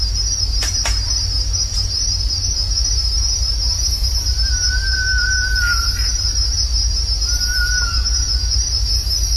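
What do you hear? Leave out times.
A steady, high-pitched, pulsing chorus of night insects, with a low rumble underneath.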